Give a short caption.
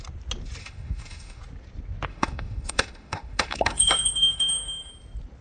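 Irregular clinks and knocks of handled objects.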